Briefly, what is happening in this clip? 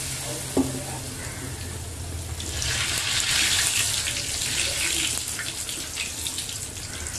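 Bread pakoras deep-frying in hot oil.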